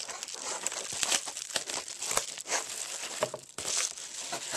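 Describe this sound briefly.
A paper shipping package being torn open by hand.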